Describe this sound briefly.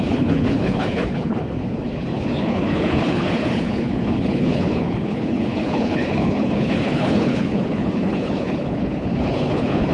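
Norfolk Southern / Conrail Shared Assets freight train of boxcars and covered hoppers rolling past close by.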